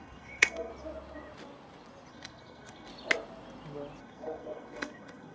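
Sharp metallic clicks and snaps of wire lath mesh being pulled taut and fastened by hand over reed matting, three loud clicks a couple of seconds apart with fainter ticks between them.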